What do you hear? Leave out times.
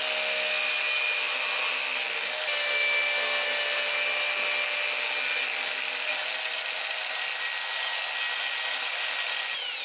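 Electric drill clamped to a bench and run as a makeshift lathe: its motor whines steadily while a hand tool scrapes and cuts grooves into a round wooden blank spinning in the chuck.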